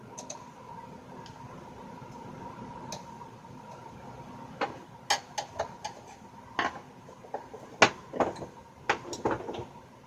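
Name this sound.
screws and tools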